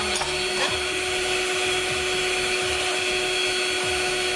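Electric mixer running with a steady motor whine, whipping egg whites to stiff peaks.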